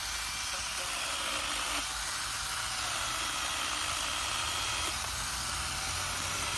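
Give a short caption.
Kingson battery-powered mini electric chainsaw running and cutting tree branches: a steady high motor whine with the chain rasping through wood, its pitch shifting a little as the load changes.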